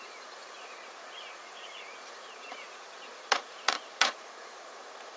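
Honeybees buzzing steadily around an open hive. A little past the middle come three sharp wooden knocks as hive parts (frames and a wooden board) are handled.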